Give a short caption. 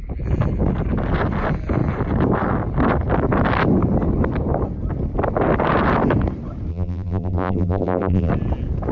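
Wind buffeting the microphone, with a constant low rumble and irregular gusts throughout.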